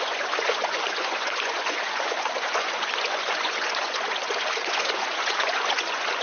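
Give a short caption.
Shallow stream running and babbling over stones, a steady even rush of water.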